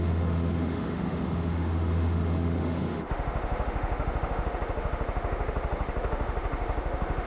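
Helicopter in flight: a steady low engine drone, then an abrupt change about three seconds in to a fast, even chop of rotor blades, about ten beats a second.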